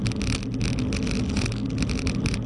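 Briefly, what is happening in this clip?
Mountain bike riding over a dirt road, heard from a camera mounted on the bike: a loud, steady rumble of tyres on the rough surface with frequent small rattles and knocks.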